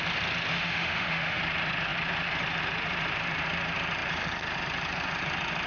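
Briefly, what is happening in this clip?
Massey Ferguson 385 tractor's four-cylinder diesel engine running steadily at idle.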